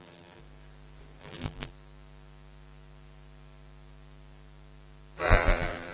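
A billiard shot: a rapid cluster of sharp clacks and knocks about five and a half seconds in, as the cue strikes the ball and the balls collide on the table. Two faint clicks come earlier, over a steady low hum of room tone.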